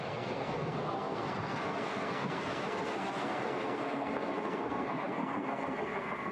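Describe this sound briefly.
NSWGR 620/720 class two-car diesel railmotor approaching and running past.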